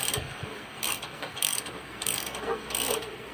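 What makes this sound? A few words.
ratchet wrench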